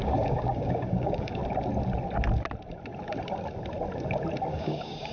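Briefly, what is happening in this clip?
Scuba diver breathing through a regulator underwater.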